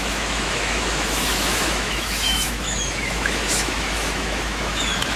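Beach ambience: a steady wash of ocean surf, with a few short, high bird chirps over it.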